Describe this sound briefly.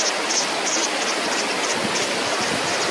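Outdoor ambience: a steady hiss.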